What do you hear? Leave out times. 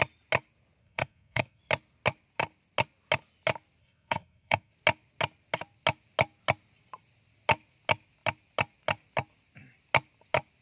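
Machete blade chopping at a section of bamboo being carved into a cup.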